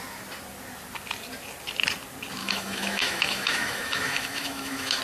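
A thin stick clicking and scraping against the sides of a small plastic pot while stirring a Vaseline-based lip balm mixture: light, irregular clicks starting about a second in.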